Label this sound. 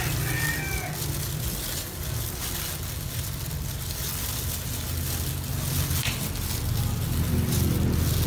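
animal call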